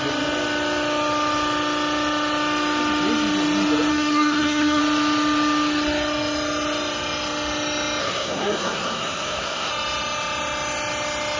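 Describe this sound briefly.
Vertical hydraulic wiper baler's electric motor and hydraulic pump running with a steady hum and whine as the press works.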